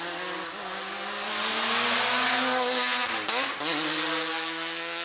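Twin-turbo 13B rotary engine of a Group C race car accelerating hard past, its pitch climbing and loudest about two to three seconds in. The pitch dips sharply and climbs again about three and a half seconds in, and the engine keeps pulling as it moves away.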